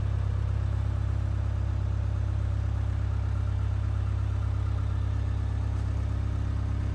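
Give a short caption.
A 1979 Land Rover 109 Series III Santana's engine idling steadily, heard from inside the vehicle's body.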